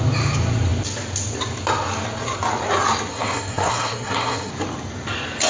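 Steel ladle stirring a boiling tomato-rice mixture in an aluminium pressure cooker, scraping and clinking against the pot. There is a sharp clink about one and a half seconds in and a louder one near the end.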